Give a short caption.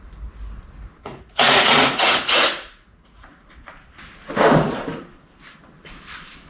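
Cordless power driver running in repeated short bursts as it spins bolts out of a dirt bike's rear fender and tail section.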